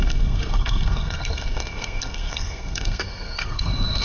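People eating with their hands: scattered chewing, lip-smack and food-handling clicks over a low rumble of wind on the microphone, with a faint thin tone gliding slowly down in the second half.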